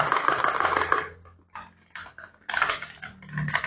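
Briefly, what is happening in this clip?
Gloved fingers rubbing, scratching and tapping on a cardboard soap box as it is handled: two long stretches of dense scratchy rustling.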